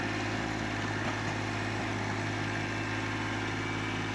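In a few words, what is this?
excavator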